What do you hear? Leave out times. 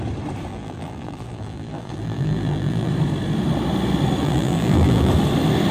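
Toyota Innova climbing a loose gravel and dirt track fully loaded with passengers, its engine working hard under load while the tyres crunch and scrabble on the stones.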